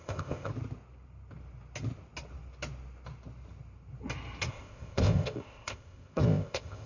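Plastic clicks and knocks as a rocker switch is worked into a UTV's plastic dash panel, with two loud sharp snaps about five and six seconds in.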